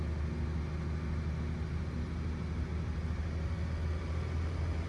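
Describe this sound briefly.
Dennis Trident double-decker bus's diesel engine and Voith automatic gearbox running steadily under way, heard from inside the passenger saloon.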